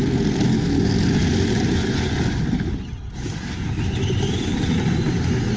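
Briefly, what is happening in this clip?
Children's battery-powered ride-on quad driving on concrete: a loud, steady rumble of its hard plastic wheels and drive running across the driveway, broken by sudden cuts between shots. It opens with a short intro sound fading out before the rumble starts.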